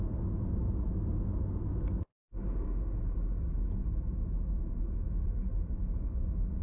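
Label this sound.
car road noise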